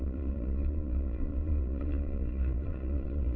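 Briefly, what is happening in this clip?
Steady low rumble of a bicycle rolling over brick paving: wind buffeting and tyre noise picked up by a camera mounted on the bike.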